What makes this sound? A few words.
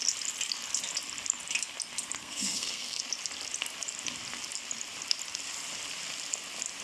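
deep frying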